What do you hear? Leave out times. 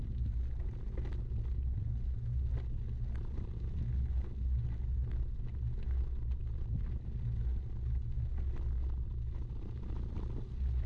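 Wind buffeting the microphone of a camera on a moving bicycle, a loud steady low rumble, with scattered clicks and crunches from the tyres and the bike rattling over a gravel road.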